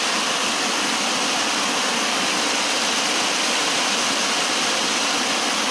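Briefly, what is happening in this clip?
Shallow stream water rushing over rocks and small rapids, a steady, even rush of flowing and splashing water.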